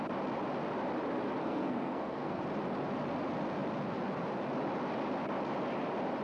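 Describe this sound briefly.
Jet fighter in flight: a steady, even rush of turbojet engine noise.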